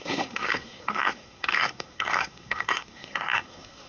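Repeated rasping, scraping strokes, about two a second, with small clicks between them.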